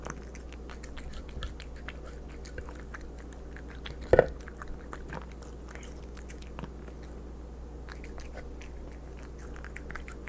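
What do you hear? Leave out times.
Bengal cat eating Fancy Feast Gravy Lovers wet food.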